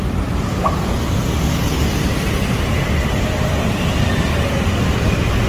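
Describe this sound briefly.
Road traffic: cars and motorbikes running steadily, a low continuous rumble that swells a little as vehicles pass.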